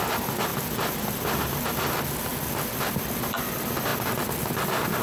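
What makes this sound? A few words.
blood pressure monitor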